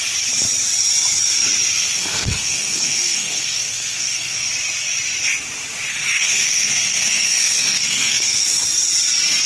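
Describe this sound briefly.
High-pressure spray lance on a hose hissing as it throws a fine mist onto fruit trees.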